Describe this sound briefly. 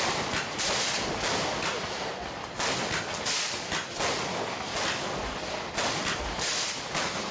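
Lesli 'Road Rage' 19-shot fireworks cake firing.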